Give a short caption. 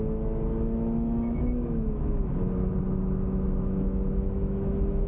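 Toyota GR86's 2.4-litre flat-four engine pulling hard on a race track, heard from inside the cabin, its pitch rising and falling gently through the lap.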